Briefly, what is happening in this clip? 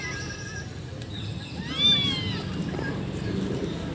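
Kittens meowing.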